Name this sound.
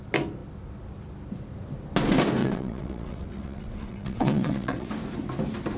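charcoal grill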